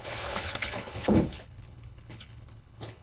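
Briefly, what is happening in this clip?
Paper documents and a plastic sleeve being handled and rustled.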